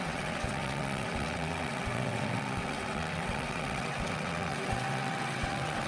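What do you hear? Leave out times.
Diesel tractor engine running steadily under load as it pulls a small square baler through hay, with the baler's pick-up and plunger mechanism working.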